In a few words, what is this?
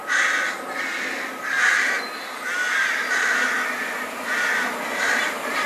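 bird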